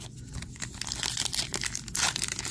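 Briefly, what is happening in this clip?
Crinkling and crackling of a Topps Heritage baseball card pack wrapper as it is handled and torn open.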